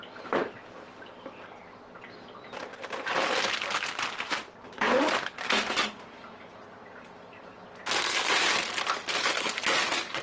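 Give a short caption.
Plastic bag holding white model-kit runners crinkling and rustling as it is handled, in three bursts.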